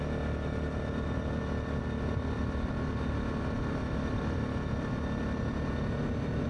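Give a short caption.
ATV engine running steadily while riding along a road.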